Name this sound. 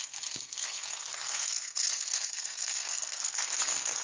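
plastic wrap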